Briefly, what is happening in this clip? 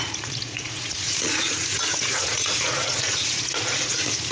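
Freshly added sliced onions sizzling in hot oil in a steel pot while a steel ladle stirs them, scraping and clinking against the pan.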